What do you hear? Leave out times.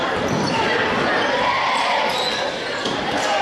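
Basketball dribbled on a hardwood gym floor during play, over the chatter and shouts of players and spectators, echoing in a large gym.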